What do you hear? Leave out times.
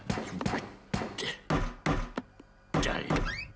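A kitchen drawer slammed again and again on a tin can.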